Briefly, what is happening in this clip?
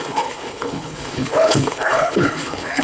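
A dog whimpering briefly while its hindquarters are being bandaged, with quiet handling noise and a sharp knock a little after the whimper.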